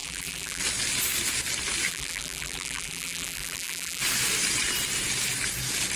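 Very hot sizzler plate sizzling steadily under a serving of tandoori momos and rice laid on a cabbage base: a continuous frying hiss.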